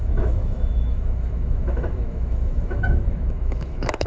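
Cabin noise of a JR 115 series electric train running: a steady low rumble of wheels and running gear, with a quick run of sharp clacks near the end.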